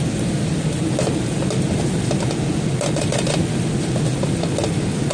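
Metal spatula scraping and clicking against a wok as fried rice is stir-fried: short sharp scrapes, several close together about two and a half seconds in, over a steady low hum.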